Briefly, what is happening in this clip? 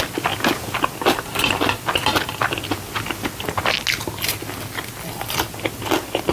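Close-miked chewing of a mouthful of stir-fried instant ramen noodles: irregular wet clicks, smacks and light crunches, a few of them louder.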